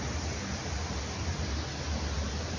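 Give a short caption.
Steady wind rushing across the microphone on the open deck of a ferry under way at sea, over a constant low rumble from the moving ship.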